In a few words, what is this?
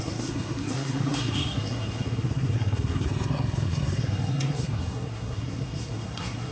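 street traffic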